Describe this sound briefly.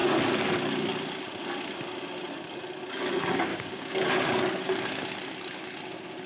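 Electric chaff cutter with a 3 hp motor running with a steady hum, its blades chopping green fodder stalks.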